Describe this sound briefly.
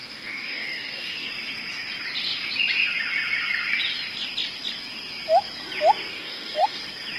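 Many small birds chirping and trilling over a steady high-pitched whine.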